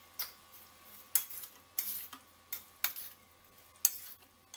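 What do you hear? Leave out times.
Metal spoon clinking and scraping against a stainless steel mixing bowl while stirring fish pieces into an egg and flour batter.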